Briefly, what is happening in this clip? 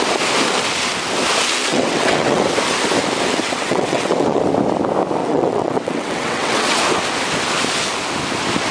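High-tide surf breaking and washing against a rock seawall, with wind buffeting the microphone.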